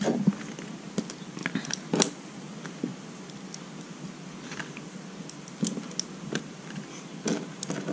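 Small plastic Lego pieces being handled and pressed together by hand: irregular light clicks and rattles, a dozen or so scattered through.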